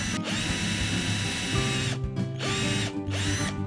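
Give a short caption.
Cordless drill boring holes into clamped wood in several bursts, two of them long.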